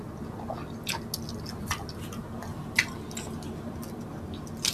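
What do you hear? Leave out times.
Close eating sounds: irregular wet clicks and mouth smacks of chewing salmon head and shrimp from sinigang, over a low steady hum.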